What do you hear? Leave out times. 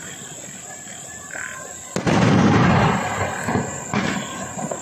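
Pandyan brand 30-shot aerial fireworks cake firing.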